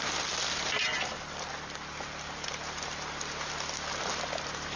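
Water spraying and rushing through a gold highbanker's hopper and sluice over a steady low pump hum. A shovelful of gravel goes into the hopper with a louder rush, ending in a sharp hit about a second in.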